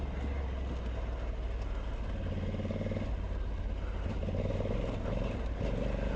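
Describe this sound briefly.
Honda CRF1100L Africa Twin's parallel-twin engine running under load on loose gravel, revs rising and falling as the rear tyre spins. A few stones click against the bike.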